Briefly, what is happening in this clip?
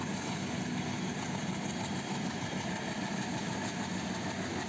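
Container freight train rolling past, its wheels running over the rails in a steady noise.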